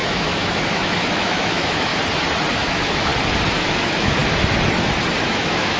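Heavy rain pouring down in strong wind: a dense, steady hiss.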